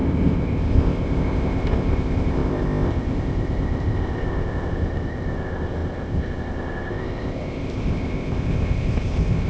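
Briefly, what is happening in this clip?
Airflow rushing over the action camera's microphone in a tandem paraglider flight, a steady loud rush of wind.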